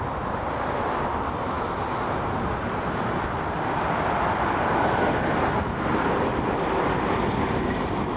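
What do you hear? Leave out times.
Four-engine Airbus A340-500 jetliner's engines and its passage as it touches down and rolls out along the runway.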